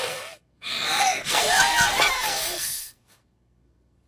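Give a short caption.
A young child's voice blowing hard into a small deflated balloon in two long, breathy, straining puffs with squeaky wavering tones, without getting it to inflate.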